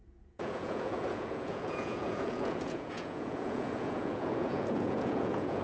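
Packaging-line machinery and conveyor belts running, cutting in suddenly about half a second in as a loud, steady mechanical noise with a few light clicks, a little louder near the end.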